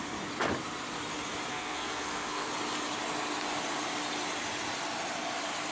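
The driver's door of a 2018 Buick Regal TourX swung shut, giving one solid slam about half a second in. Steady outdoor background noise follows.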